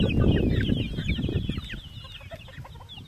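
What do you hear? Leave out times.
A flock of young gamefowl chicks peeping, many short, high, falling chirps overlapping throughout.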